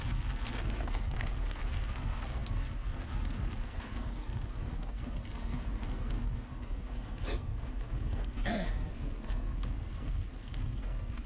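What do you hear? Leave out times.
Wind buffeting the microphone over the rumble and rattle of a mountain bike riding a forest trail, a steady rush.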